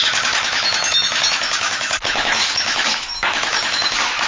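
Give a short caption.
HK416-style gel blaster firing full-auto.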